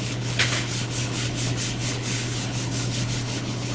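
A felt whiteboard eraser rubbed fast back and forth across a whiteboard to wipe it clean, about five strokes a second, starting with a sharper scrape about half a second in.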